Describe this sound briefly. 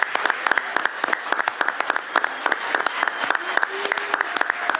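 A large crowd applauding, dense and steady.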